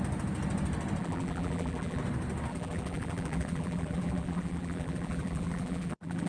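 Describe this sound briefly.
Fishing boat's inboard diesel engine running steadily at cruising speed, a loud, rough clattering drone heard from on deck.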